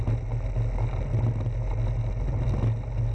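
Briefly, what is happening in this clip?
Bicycle riding over a brick-paved street, recorded by a handlebar-mounted camera: a steady low rumble of road vibration with a constant patter of small knocks and rattles as the tyres roll over the bricks.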